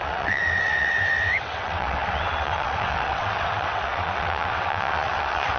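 A referee's whistle blown once in a single steady blast of about a second, signalling kick-off. Under it and after it, a packed rugby stadium crowd cheers in a steady din.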